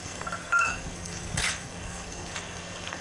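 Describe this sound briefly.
Okra and onions frying in a steel kadhai with a steady sizzle, while a steel spoon scrapes and taps the masala paste out of a steel bowl and a spatula stirs the pan.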